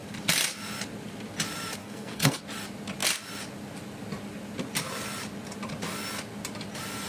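Cordless electric driver whirring in about six short bursts as it spins out the camshaft bearing cap bolts on a Toyota 7M-GE cylinder head. There is a sharp metallic click about two seconds in.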